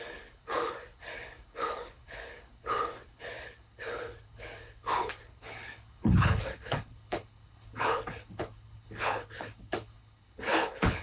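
A man panting hard from exertion, about two heavy breaths a second. About six seconds in, a pair of 25 lb hex dumbbells thuds onto the floor, and a second, smaller thud comes near the end.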